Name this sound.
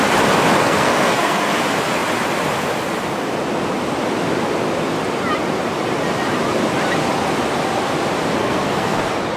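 ocean waves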